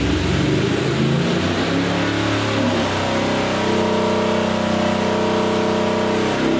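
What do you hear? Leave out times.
454-cubic-inch LS-based V8 running on an engine dyno.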